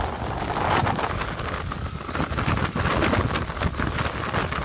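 Heavy wind buffeting the microphone of a motorcycle at speed, with the Yamaha R15 V4's 155 cc single-cylinder engine running underneath.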